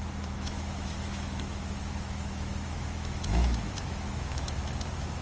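Engines of a Jeep Cherokee and a Land Rover Discovery 2 running steadily under load as the two pull against each other on a tow strap. About three and a half seconds in there is one brief, louder surge.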